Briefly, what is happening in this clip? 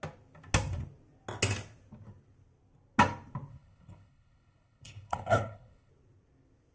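Kitchenware being handled: several sharp clanks as a steel plate is gripped with tongs and a glass pan lid is lifted and set down.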